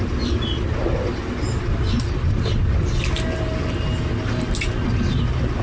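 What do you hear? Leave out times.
Close-up wet eating sounds of spaghetti in tomato sauce: chewing and slurping noodles, with sharp wet lip-smacking clicks scattered throughout over a steady low rumble.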